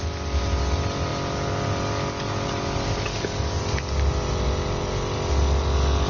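Motorised crop sprayer running steadily while spraying, a continuous even machine tone, with a low rumble that swells now and then.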